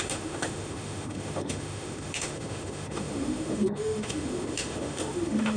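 Sparse, irregular light clicks and ticks of hand tools working at the kick-start pedal of an MBK Spirit scooter engine.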